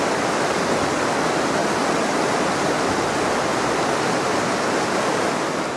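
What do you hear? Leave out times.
Steady outdoor rushing noise throughout.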